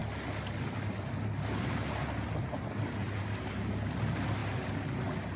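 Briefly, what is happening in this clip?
Boat under way: its engine is running with a steady low hum under the rush of water along the hull and wind buffeting the microphone.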